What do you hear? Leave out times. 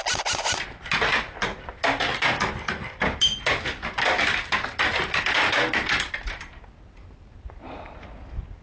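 Airsoft gunfire in rapid full-auto strings.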